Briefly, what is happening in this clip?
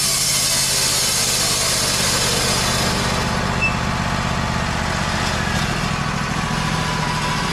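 Wood-Mizer LT35 portable band sawmill running, its band blade cutting through a large white oak log with a steady engine note and a high hiss.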